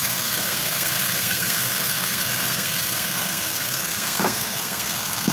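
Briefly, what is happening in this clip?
Wet ground mint chutney hitting hot oil with mustard seeds and curry leaves in a kadhai, sizzling hard. The sizzle starts suddenly and holds steady.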